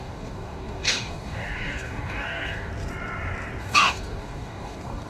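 Hooded crows cawing: two short, loud caws about three seconds apart, the second one dropping in pitch.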